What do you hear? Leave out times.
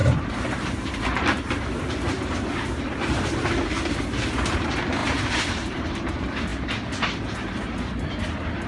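Steady low rumbling background noise with scattered light taps and rubbing as a cloth is wiped over a stainless steel steering wheel.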